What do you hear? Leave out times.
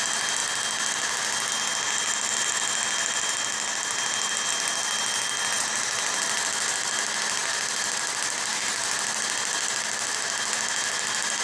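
Surgical smoke evacuator running steadily with a rushing suction hiss, drawing off the CO2 laser plume.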